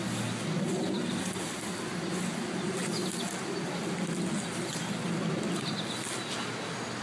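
Honda VTX 1800's big V-twin idling faintly, a low uneven rumble, with short high bird chirps over it.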